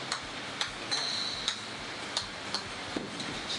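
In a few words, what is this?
golf ball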